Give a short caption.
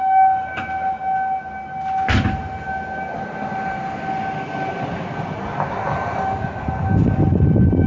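Outdoor civil-defense warning siren sounding a steady single-pitch wail, sounded as a thunderstorm warning.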